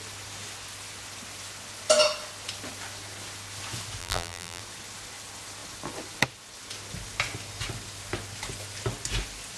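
Plant-based mince in tomato sauce and stock sizzling in a nonstick frying pan while a wooden spatula stirs it, scraping and tapping against the pan in short ticks from about four seconds in. There is a brief louder clatter about two seconds in.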